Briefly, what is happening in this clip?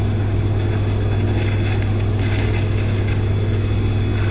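A steady low hum with faint hiss, unchanging throughout, with no distinct events.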